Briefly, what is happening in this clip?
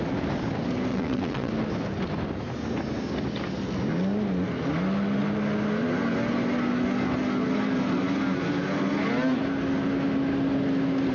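Snowmobile engine running hard on a trail. Its pitch drops and climbs back several times as the throttle is eased and reapplied, over a steady rush of track and wind noise.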